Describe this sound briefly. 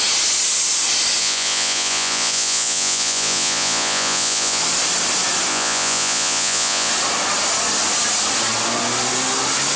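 Steam locomotive venting steam.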